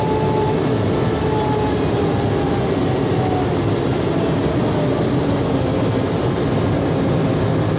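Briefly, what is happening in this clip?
Steady jet aircraft noise heard from inside a tanker during in-flight refueling: a dense rush of engine and airflow with a steady high engine whine.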